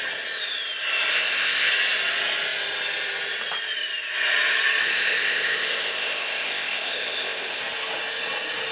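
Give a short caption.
Bruder Volvo A60H RC dump truck driving: its electric drive and gearing give a steady, gritty mechanical noise, mixed with the diesel engine sound of its onboard sound module. The noise eases off and picks up again several times as the truck slows and moves off.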